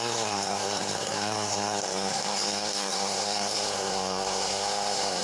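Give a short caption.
Stihl MS 381 two-stroke chainsaw ripping lengthwise along a large red meranti log.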